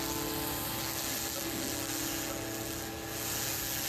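Pulsed laser cleaner ablating soot from carved stone: a steady hiss that swells twice.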